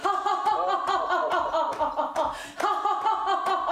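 People laughing in quick, rhythmic ha-ha-ha bursts, the deliberate laughter of a laughter-yoga exercise. The laughter breaks off briefly just after the start and again near three seconds in.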